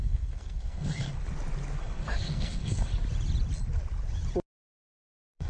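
Waves washing against the rocks of a jetty, heard as a loud, steady low rumble along with wind on the microphone. The sound cuts out completely for about a second near the end, then returns.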